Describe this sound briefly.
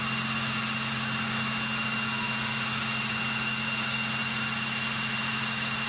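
Vickers Vanguard (Merchantman) airliner's Rolls-Royce Tyne turboprop engines running at a steady ground run, a constant high whine over a low drone.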